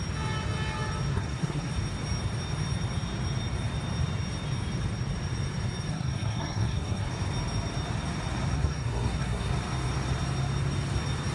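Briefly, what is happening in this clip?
Steady low rumble of vehicle engines and traffic, with a faint steady high whine above it.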